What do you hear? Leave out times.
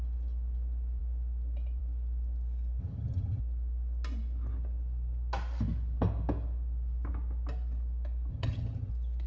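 Metal tongs knocking and scraping against a nonstick frying pan while pieces of braised filefish are turned in sauce.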